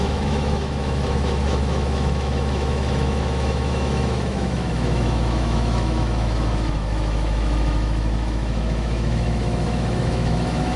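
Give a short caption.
Tractor engine running steadily while driving.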